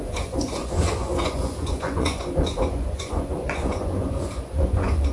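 Light metallic clicks of a spanner working on the tacho drive fitting of a Triumph Trident engine's crankcase as it is tightened, coming irregularly, about two or three a second.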